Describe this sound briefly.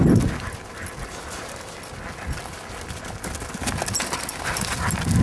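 Sheep hooves clattering as the sheep run from a herding dog in a pen.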